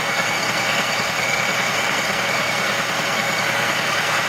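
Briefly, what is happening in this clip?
Ford F-550 truck engine running steadily while the chip dump body is raised on its hydraulic hoist, with a steady high whine over the engine.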